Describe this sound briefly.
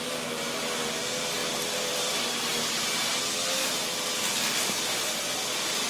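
A steady whirring noise with a low hum that wavers slightly in pitch.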